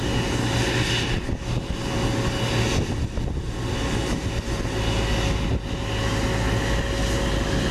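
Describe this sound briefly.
Airbus A330's jet engines idling after pushback: a steady whine over a low rumble.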